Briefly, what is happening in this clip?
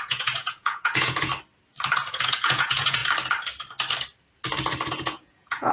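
Computer keyboard typing in quick runs of keystrokes, broken by short pauses.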